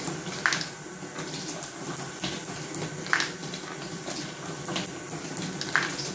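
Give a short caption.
Fischertechnik ball contraption running: its plastic gear train turns while steel balls roll and rattle along plastic tracks in a steady clatter.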